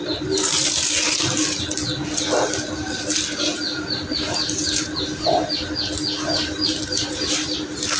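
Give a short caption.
Plastic ribbon and strap being handled and trimmed.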